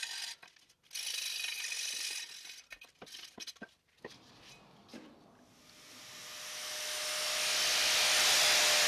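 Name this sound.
angle grinder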